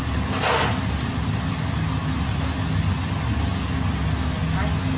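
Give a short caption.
Steady low rumble of kitchen background noise, with a few sharp clinks of stainless-steel bowls and utensils being handled.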